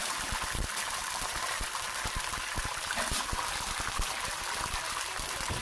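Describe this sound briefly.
Canned tomatoes sizzling and spattering in hot olive oil in a frying pan: a steady hiss with many small pops and crackles.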